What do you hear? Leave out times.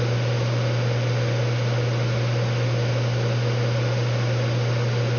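Steady low hum with a faint even hiss underneath, unchanging throughout: background room tone with no distinct event.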